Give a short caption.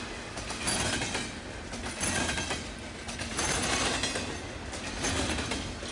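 Diesel freight locomotive's air horn sounding a long blast.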